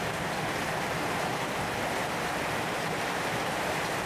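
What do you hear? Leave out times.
Heavy rain falling steadily on the leaves of a pomegranate tree, an even hiss of drops.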